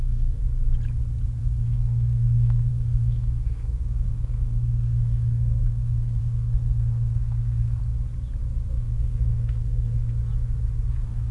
Etang des Vaccarès, eastern shore, Saintes-Maries-de-la-Mer, Frankreich - Flamingoes, waves and traffic
On the eastern shore of the Etang des Vaccarès at noon. In between various sounds of cars and motorbikes passing on the gravel road behind, sounds of waves and calls of the distant flamingoes can be heard. Binaural recording. Artificial head microphone set up on some rocks on the shore, about 3 meters away from the waterline. Microphone facing west. Recorded with a Sound Devices 702 field recorder and a modified Crown - SASS setup incorporating two Sennheiser mkh 20 microphones.
France métropolitaine, France, October 2021